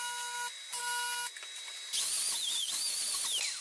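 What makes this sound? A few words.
TIG welder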